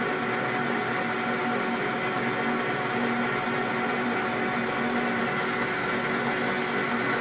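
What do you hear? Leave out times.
A metal lathe running steadily, its drive giving a whine of several steady tones, while it takes a heavy cut, about a tenth of an inch deep, on a steel bar.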